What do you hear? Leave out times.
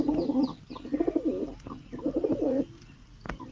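A flock of domestic pigeons cooing, many birds at once, the low coos overlapping in runs with short lulls.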